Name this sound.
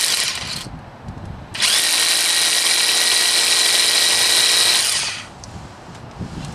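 hammer drill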